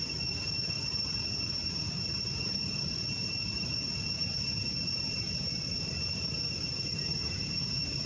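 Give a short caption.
Steady forest insect chorus.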